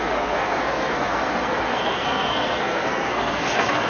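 Steady background noise with no voice, spread from low to high, with a faint thin high whine for about a second and a half around the middle.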